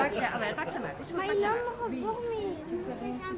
la brocante de hal / Hal flea market / World listening day
Halle, Belgium